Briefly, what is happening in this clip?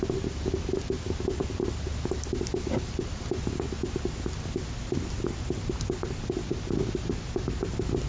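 Fingers tapping on an old cloth-covered book held right against a binaural microphone.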